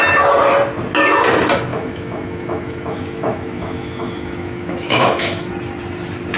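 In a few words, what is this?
spoon and pan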